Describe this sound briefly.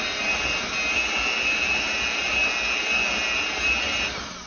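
Electric hand mixer running on low speed, its beaters whirring through thick cake batter with a steady high whine.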